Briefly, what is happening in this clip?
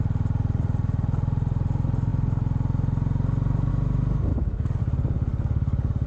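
Motorcycle engine running as it is ridden along a rough track.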